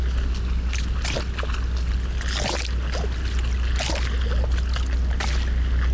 willow tree, Treptower park, Berlin, Germany - waves, wind through mourning willow tree
branches touching river Spree surface
Sonopoetic paths Berlin